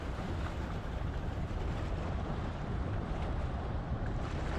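Steady rush of high floodwater churning below a spillway, with wind buffeting the microphone.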